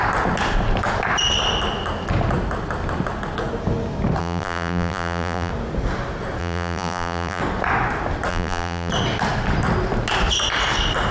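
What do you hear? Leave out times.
Table tennis ball clicking sharply off the paddles and bouncing on the table in quick runs of hits during rallies, with pauses between them. Two short high squeaks are heard in the course of the play.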